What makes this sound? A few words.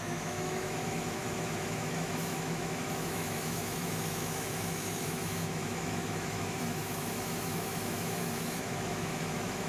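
sanding machine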